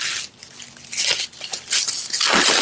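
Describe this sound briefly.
Bubble wrap and plastic packaging film crinkling and rustling in irregular bursts as it is pulled off and handled.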